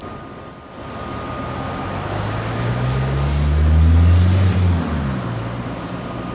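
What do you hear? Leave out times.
Road traffic close by: a steady rush of passing vehicles over a constant faint high tone.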